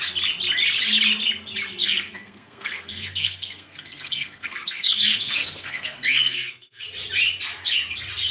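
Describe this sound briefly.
Pet budgerigars and cockatiels chattering and squawking without let-up.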